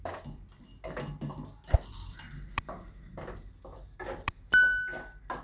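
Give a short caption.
Spatula scraping and knocking against a metal kadai as grated fresh turmeric is stirred and fried in ghee: irregular scrapes and clinks.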